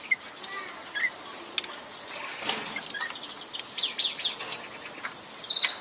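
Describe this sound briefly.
Caged greenfinches giving short, scattered chirps and calls, with clicks and flutters of the birds moving about the wire cage.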